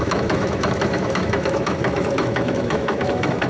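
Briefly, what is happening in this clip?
Water-powered gristmill grinding: a fast, steady wooden clatter from the feed shoe under the grain hopper, knocked by the stick turning in the millstone's eye to shake grain down into the stones, over the continuous hum of the turning millstones.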